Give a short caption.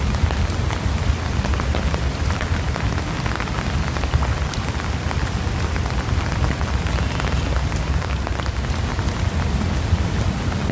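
Steady rain falling on an umbrella overhead and on the river surface, with scattered single drops ticking sharply over a low, even hiss.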